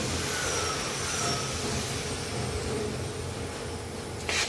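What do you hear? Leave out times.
TIG (argon) welding arc on stainless steel.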